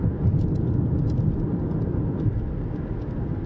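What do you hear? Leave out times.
Steady low rumble of a car driving along the road: tyre and engine noise with no change in pace.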